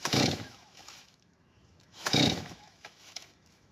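Two-stroke Stihl MS 250 chainsaw being pull-started with the choke set: two pulls of the starter cord about two seconds apart, each a short whirring rattle, and the engine does not catch.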